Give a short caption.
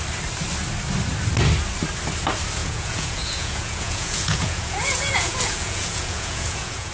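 Plastic bubble wrap rustling and crinkling as it is handled and cut with scissors.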